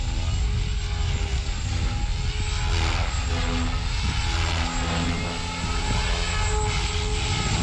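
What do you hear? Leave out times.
Synergy 516 electric RC helicopter in flight, its Scorpion 4020 brushless motor and rotor blades whining and whirring steadily. The pitch drifts up and down as it manoeuvres.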